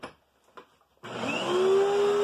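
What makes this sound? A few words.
vacuum cleaner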